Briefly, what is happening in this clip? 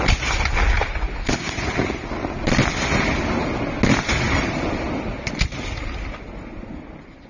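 Aerial firework shells bursting.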